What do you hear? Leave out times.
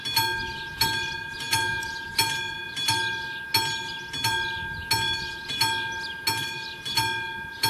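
Birds chirping.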